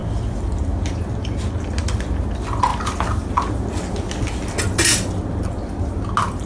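A puppy eating dry kibble from a stainless steel bowl: scattered small clicks and crunches of kibble against the metal, with one sharper clink about five seconds in.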